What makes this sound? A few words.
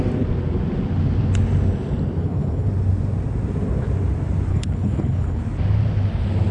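traffic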